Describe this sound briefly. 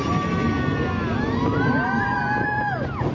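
Mine-train roller coaster cars running along their track with a steady low rumble, riders' voices calling and whooping over it through the ride.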